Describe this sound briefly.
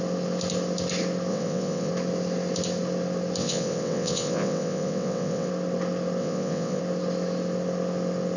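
Computer mouse clicking.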